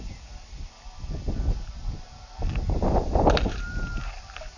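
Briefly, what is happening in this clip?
Strong wind buffeting the action camera's microphone in gusts, a deep rumble that rises and falls, with tall grass rustling against the moving hiker.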